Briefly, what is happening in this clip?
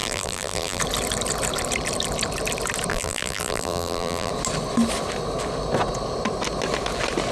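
Grouse meat sizzling in oil in a pot on a camp stove, with scattered sharp clicks and knocks.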